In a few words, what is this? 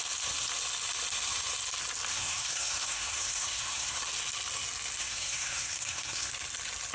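frying food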